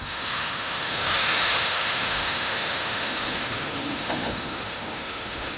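Water poured into a hot pan of rice fried in oil with chicken and vegetables, hissing and sizzling loudly as it hits the hot pan. The hiss builds over the first second, peaks, then slowly eases off. This is the water being added so the fried rice can cook.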